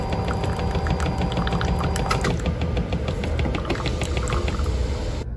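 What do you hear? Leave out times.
Automatic coffee machine dispensing coffee into a cup.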